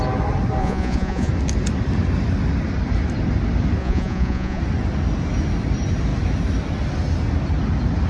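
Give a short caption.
Steady low rumbling background noise with no clear events.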